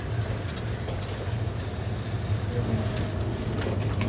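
Steady engine and road noise inside a Volkswagen van's cabin while it drives along: a low, even hum under a hiss.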